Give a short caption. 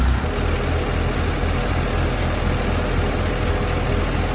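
Fiat 480 tractor's diesel engine running steadily while it drives a threshing machine at pearl-millet threshing.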